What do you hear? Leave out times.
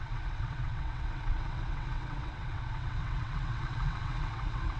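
Airflow rushing over the microphone of a hang glider in flight, a steady low rumble.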